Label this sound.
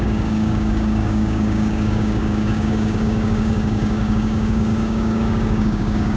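car engine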